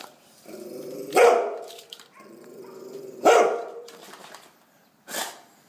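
Golden retriever barking: two loud barks about two seconds apart, each led in by a held vocal note of about a second, then a shorter, softer bark near the end.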